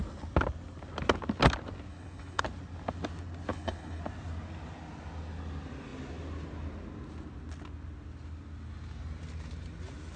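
A run of sharp clicks and knocks in the first few seconds as an infant car seat's harness and buckle are handled and fastened, over a steady low hum of a car.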